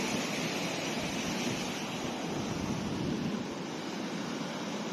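Heavy rain and a raging, flood-swollen river together making a steady, even rushing noise with no breaks.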